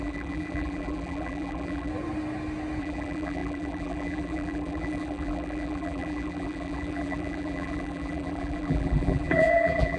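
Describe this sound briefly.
MBTA Red Line subway car standing at a station with its doors open, its equipment giving a steady hum.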